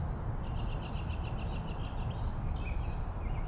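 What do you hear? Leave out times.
Steady low rumble of wind and road noise from a moving motorbike.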